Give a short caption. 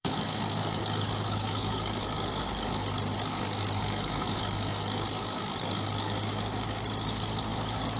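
Belarus 510 tractor's diesel engine running steadily under load, powering a threshing machine whose drum and blower add a dense, even hiss over the engine.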